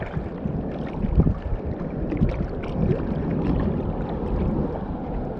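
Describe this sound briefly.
Wind buffeting the microphone, with low thumps, and sea water sloshing around a rubber inner-tube float.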